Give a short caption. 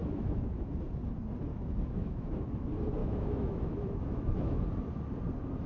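Bombardier Global 7500's twin GE Passport turbofans running with a deep, steady rumble.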